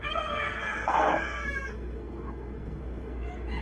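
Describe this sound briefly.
Chickens calling in a coop: soft clucks.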